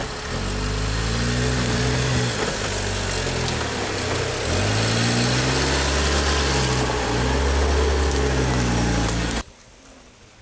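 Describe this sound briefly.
Jeep Cherokee (XJ) engine revving up and falling back again and again under load as the 4x4 crawls over a steep, rutted off-road bank, with a few sharp knocks from the vehicle striking the ground.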